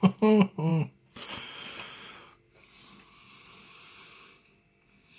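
A few untranscribed spoken syllables, then about a second of crinkling, scraping rustle from aluminium foil and a fork in a foil roasting tray. A fainter, thinner rustle follows for a couple of seconds before it goes quiet.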